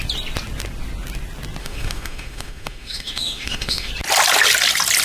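Birds chirping over a low rumble, with a loud burst of rushing noise starting about four seconds in and lasting over a second.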